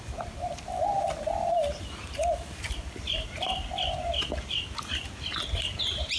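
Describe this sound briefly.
A black Labrador crunching and gnawing a frozen chicken wing, with sharp cracks now and then, while birds call around it.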